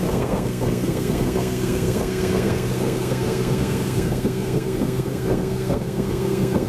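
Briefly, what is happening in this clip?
Speedboat engine running steadily at cruising speed: an unchanging drone heard from inside the covered passenger cabin, with wind noise on the microphone.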